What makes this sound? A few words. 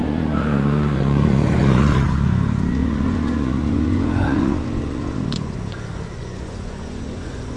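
motor vehicle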